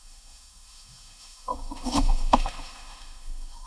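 Handling noise picked up close by the lectern microphone: rustling with two sharp knocks, starting a little under two seconds in after quiet church room tone.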